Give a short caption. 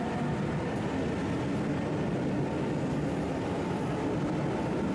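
A C751B electric metro train pulls away from the platform and accelerates, its running noise growing gradually louder.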